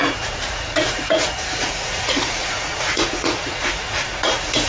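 A metal spatula stirs and scrapes a thick, dry-frying mix of grated coconut and curry paste around a large aluminium wok, over a faint sizzle. About a dozen irregular clinks and scrapes of the spatula sound against the pan.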